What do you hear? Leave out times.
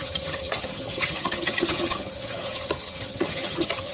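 A bare hand mixing raw boneless chicken pieces with a paste in a stainless steel bowl: wet squelches and irregular small clicks of meat and fingers against the steel.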